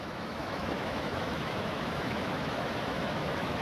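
Shallow river rushing over stones and through riffles: a steady rush of flowing water that grows slightly louder in the first second.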